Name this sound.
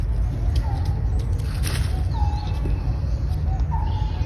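animal call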